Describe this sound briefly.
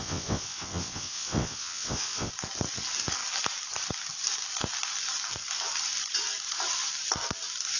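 Sliced onions hitting hot oil in a steel wok.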